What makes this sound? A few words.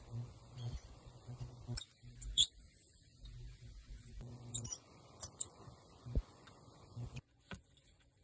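tool on plastic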